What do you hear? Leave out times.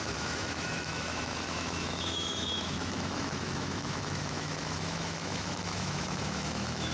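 Heavy rain and floodwater pouring down and rushing over a road, heard as a steady hiss.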